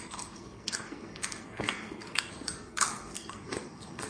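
People chewing and biting grilled meat close to the microphone: irregular soft mouth clicks, a few each second, the loudest about a second in and about three seconds in.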